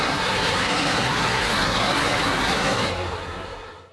M61A2 cannon firing 181 rounds on an F-35 fighter plane. This is the real sound of a modern fighter cannon, not the wimpy nonsense machinegun sounds that are often misplaced in movies and games.
airforce, cannon, F-16, F-35, fighter, gatling, gun, M61, M61A2, military, minigun